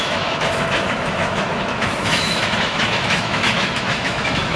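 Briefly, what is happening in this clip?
Passenger train hauled by a ChS4 electric locomotive rolling through a station as it arrives. A steady clatter of wheels over the rail joints comes as a constant run of clicks.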